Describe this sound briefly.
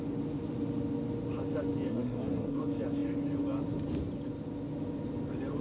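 Coach bus cabin noise while driving at speed: a steady engine drone and tyre and road noise heard from inside the bus, with small rattles and ticks.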